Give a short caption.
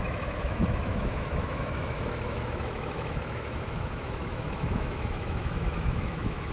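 Diesel tractor engines of a Sonalika DI-740 and a Mahindra 255 running steadily under load, hauling a loaded trolley out of deep mud.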